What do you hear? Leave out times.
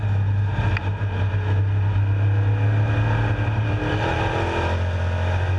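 Street stock race car's engine at racing speed, heard from inside the cockpit.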